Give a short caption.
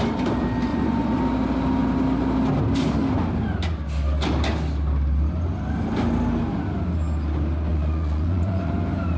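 Automated side-loader garbage truck collecting carts: its diesel engine runs steadily while the hydraulic arm works with a whine that rises and falls in pitch, and sharp bangs and clanks come several times as carts are gripped, lifted and dumped into the hopper.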